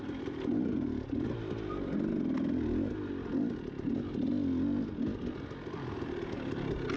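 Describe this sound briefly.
Enduro dirt bike engine being ridden hard on a trail.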